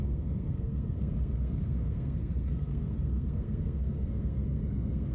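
Steady low rumble of a jet airliner's engines and rushing air heard inside the passenger cabin, with a faint steady whine above it.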